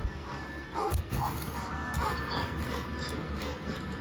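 Short, broken animal-like vocal noises, the kind made to voice a toy monster feeding, mixed with a few soft low thumps from toys and the camera being handled. The two loudest thumps come at about one second and two seconds in.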